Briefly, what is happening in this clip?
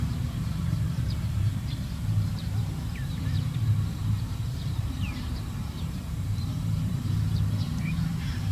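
Two dogs play-fighting, with low growling that comes and goes in short spells. Short high falling chirps sound throughout.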